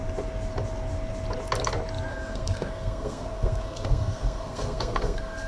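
Original PS4 Blu-ray drive with a disc in, trying to read it: a steady faint hum with several sharp clicks, in clusters about two seconds and five seconds in. The clicks are the laser or the disc moving up and down to realign the laser, the sign of a faulty laser.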